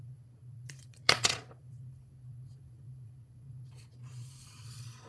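A sheet of paper handled close to the microphone, with a sharp rustle about a second in, then a pen or paper scratching for about a second past the middle. A steady low hum runs underneath.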